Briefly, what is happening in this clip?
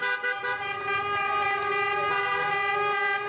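Car horns from a slow procession of cars, several horns sounding at once in long held blasts, in a street celebration of an election win.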